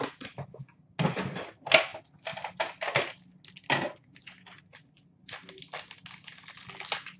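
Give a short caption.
Upper Deck Premier metal card tin being handled and opened: scattered sharp clicks and taps of the tin and its lid.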